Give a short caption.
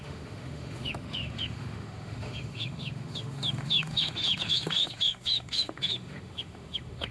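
A brood of ducklings peeping.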